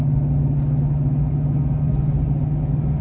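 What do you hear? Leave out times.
A car's engine and road noise heard from inside the cabin while driving.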